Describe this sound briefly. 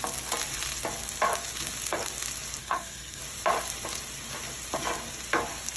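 Chopped ginger and green chili sizzling in oil in a nonstick frying pan while a wooden spatula stirs them. Irregular short taps and scrapes of the spatula against the pan sound over the steady sizzle.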